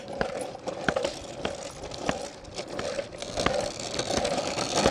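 Light metallic clinks in a walking rhythm, about three every two seconds: a leashed Siberian husky's harness and tags jingling as it trots. A steady background hum runs underneath.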